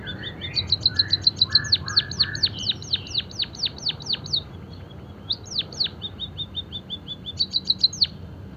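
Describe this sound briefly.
White-headed munia singing.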